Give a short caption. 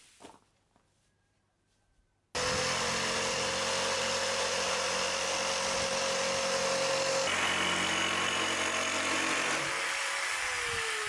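A few faint knocks.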